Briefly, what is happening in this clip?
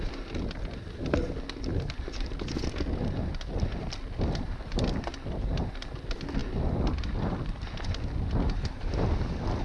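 Mountain bike riding along a rough dirt singletrack: a steady run of tyre noise on the ground with many small rattles and knocks from the bike over bumps and rocks.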